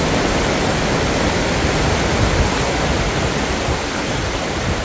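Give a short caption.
Steady rushing of a shallow river running over rocks and spilling across a low weir.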